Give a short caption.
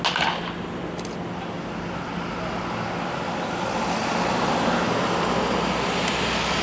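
A baseball bat striking pitched balls in a netted batting cage.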